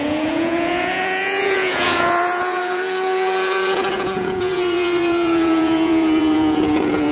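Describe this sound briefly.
2014 Honda CBR1000RR's inline-four engine through an unbaffled Austin Racing GP2R carbon exhaust, very loud.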